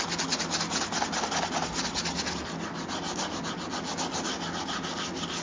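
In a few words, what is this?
cloth rubbing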